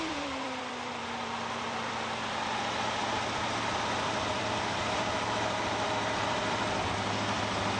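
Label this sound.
truck engine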